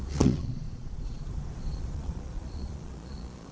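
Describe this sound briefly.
Handling noises while the oil dipstick is pulled and wiped with a paper towel.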